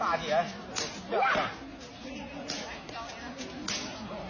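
Crisp smacks of a foot kicking a badminton shuttlecock back and forth in a rally: three sharp hits, a second or more apart. Brief voices call out between the first hits, loudest about one and a half seconds in.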